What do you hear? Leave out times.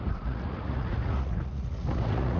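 Wind buffeting the camera's microphone in flight on a tandem paraglider: a steady low rumble that surges louder several times.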